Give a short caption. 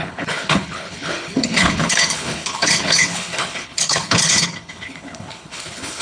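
Dishes and cutlery clattering against the plastic and wire racks of a pull-out drawer dishwasher as it is loaded and the racks are shifted, in irregular bursts of clicks and knocks.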